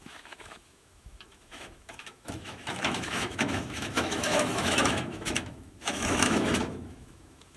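Painted sheet-metal smoker door being pulled off its wooden pallet frame, rattling and scraping in two long stretches starting a few seconds in.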